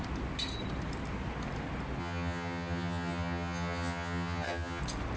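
Hydraulic pull-out test rig on a bonded rebar anchor under load: steady low background rumble with one sharp, loud metallic crack about four seconds in, and a faint click near the start.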